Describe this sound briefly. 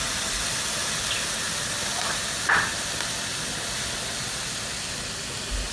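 Cauliflower and bacon sizzling in a skillet, a steady frying hiss. A few short knocks cut through it.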